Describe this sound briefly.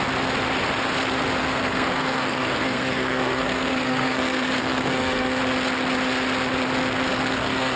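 Onboard sound of a Parkzone T-28 Trojan RC plane in flight: its electric motor and propeller hum steadily under loud rushing wind noise.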